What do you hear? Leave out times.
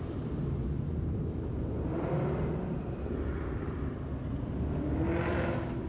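Ford Mustangs and other vehicles driving past one after another, each engine note swelling and fading as it goes by, over a steady low engine drone.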